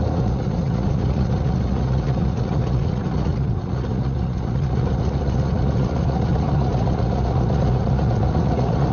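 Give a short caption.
Ford Model A four-cylinder flathead engine heard from inside the cabin while the car drives along, with road noise.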